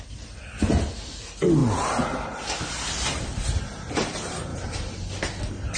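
A few knocks and clicks with a brief falling squeak, handling sounds in a small enclosed space, over low hiss.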